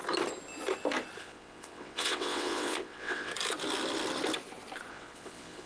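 Desk telephone being used: a few clicks as the handset is lifted, then the dial is turned and whirs back twice, each return lasting a little under a second.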